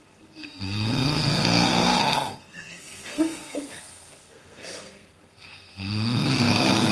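A sleeping man snoring: two long snores about five seconds apart, each a low buzz with breathy hiss lasting under two seconds, and a softer breath between them.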